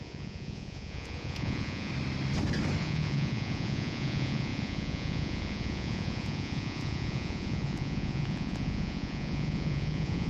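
City bus engine running with road and cabin rumble, heard from inside the passenger compartment; a sharp knock about two and a half seconds in.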